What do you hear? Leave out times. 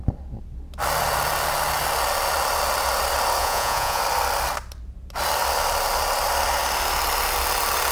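Philips Satinelle wet & dry epilator running, its rotating tweezer head making a steady mechanical whir.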